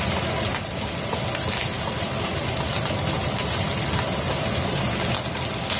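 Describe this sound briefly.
Asparagus and bacon sizzling steadily in oil in a frying pan, with scattered light clicks and scrapes of wooden utensils stirring against the pan.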